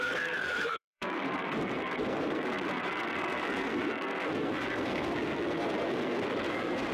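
Fire truck siren wailing, its pitch rising for about a second and then starting to fall; after a short break, the fire truck's engine runs steadily close by.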